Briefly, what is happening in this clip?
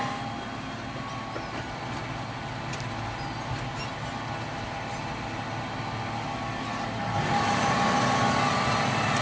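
John Deere 6155R tractor running under load while pulling a plough, heard from inside the cab: a steady engine and drivetrain drone with a whine on top. It grows louder and quieter several times as the work goes on.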